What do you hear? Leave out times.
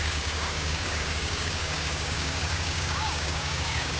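Water falling over a small rocky cascade, a steady rushing splash, over a low, uneven rumble.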